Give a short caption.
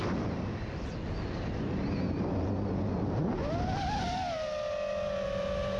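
FPV quadcopter's brushless motors and propellers whining, the pitch climbing under throttle.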